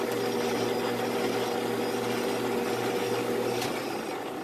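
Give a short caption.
Metal lathe running under power, taking a finishing pass on round bar stock at higher spindle speed and slow feed: a steady motor and drive hum with the light noise of the tool cutting.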